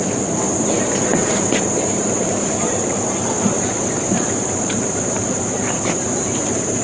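Insects singing in a steady, unbroken high drone, over a low rumble and a few faint clicks.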